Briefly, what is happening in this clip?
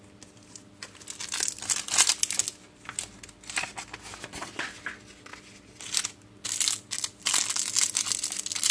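Thin clear plastic parts bag crinkling and rustling as it is handled and opened to get a small part out.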